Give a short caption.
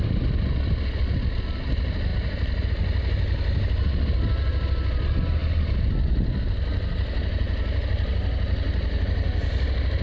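Adventure motorcycle ridden at low, steady speed: the engine running evenly under a constant low rumble of wind and road noise.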